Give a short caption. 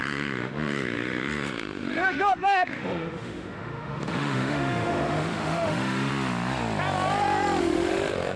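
Dirt bike engine revving hard under load, its pitch repeatedly climbing and falling away as the rider fights up a muddy slope.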